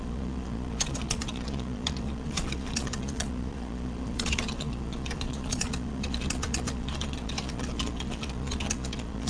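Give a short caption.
Typing on a computer keyboard: quick keystrokes in irregular runs separated by short pauses, over a faint steady hum.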